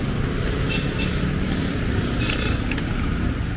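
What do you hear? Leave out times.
Steady street-traffic rumble from passing cars and motorcycles.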